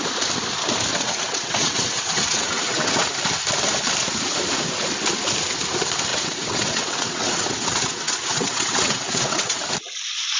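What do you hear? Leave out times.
Fish thrashing and splashing in the water trapped inside a seine net, a dense, constant churning splash.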